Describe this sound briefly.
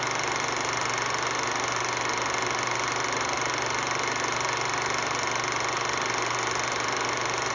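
A steady, unchanging mechanical hum with several fixed tones, including a high whine, over a constant hiss.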